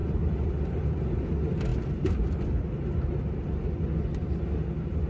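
Steady low rumble of a Renault Espace driving along, engine and tyre-on-tarmac noise heard from inside the cabin.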